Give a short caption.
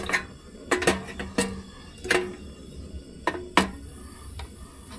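Kitchenware being handled and set down.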